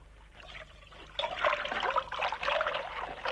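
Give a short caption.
A German shepherd lapping water at a sink with faint wet clicks.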